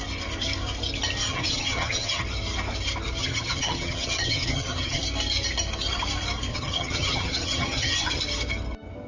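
Metal wire whisk beating Dijon mustard and white wine in a ceramic pie dish: rapid ticking and scraping of the wires against the dish. It stops abruptly about eight and a half seconds in.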